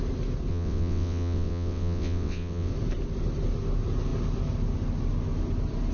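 A bus's diesel engine idling with the air conditioning running, heard from inside the cabin as a steady low rumble. A couple of light knocks come about two seconds in.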